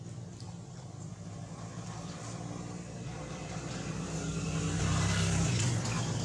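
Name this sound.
engine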